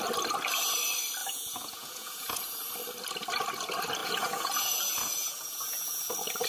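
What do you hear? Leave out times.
Scuba regulator breathing underwater.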